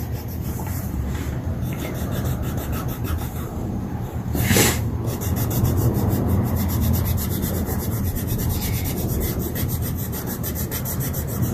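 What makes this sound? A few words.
drawing on paper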